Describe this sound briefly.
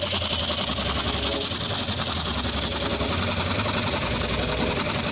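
Belt-driven single-cylinder air compressor pump, driven by a 1 HP Crompton electric motor, running steadily and pumping air into its 200-pound receiver tank as the pressure builds.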